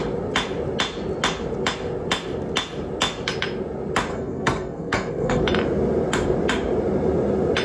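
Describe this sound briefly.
Hand hammer striking a red-hot 3/8-inch 1095 steel rod on an anvil.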